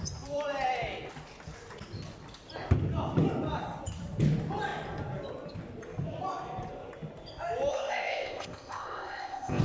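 Table tennis rally: the celluloid ball clicking back and forth off the bats and the table in a large echoing hall. Voices shout or talk over it, loudest about half a second in and near the end.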